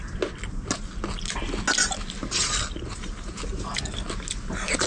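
Someone chewing and eating a meal of rice and lentil soup (dal-bhat), with soft mouth sounds and scattered small clicks.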